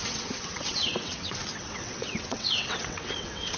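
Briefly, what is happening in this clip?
Rural ambience of birds calling over a faint insect hiss.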